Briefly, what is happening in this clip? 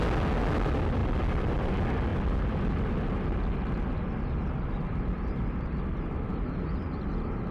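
Airbus A330 twin-engine jet airliner taking off at take-off thrust: a loud, continuous jet roar with a hiss on top.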